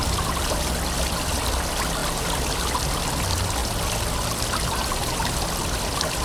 fountain outside the garden centre
the federal motorway 100 connects now the districts berlin mitte, charlottenburg-wilmersdorf, tempelhof-schöneberg and neukölln. the new section 16 shall link interchange neukölln with treptow and later with friedrichshain (section 17). the widening began in 2013 (originally planned for 2011) and shall be finished in 2017.
sonic exploration of areas affected by the planned federal motorway a100, berlin.
march 12, 2016